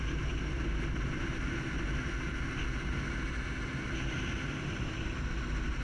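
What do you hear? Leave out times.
Sport motorcycle engine running at speed, its pitch rising and falling gently with the throttle through the curves, with wind rushing over the microphone.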